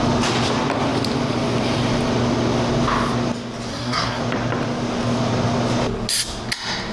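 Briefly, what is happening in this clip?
Restaurant ambience: a steady low hum with scattered sharp knocks and clinks of trays and tableware being handled.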